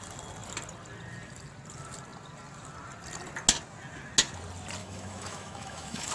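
Water poured from a metal pot onto leafy greens in a steel bowl, trickling and splashing softly. Two sharp knocks about three and a half and four and a half seconds in. Near the end, hands start swishing the leaves in the water to wash them.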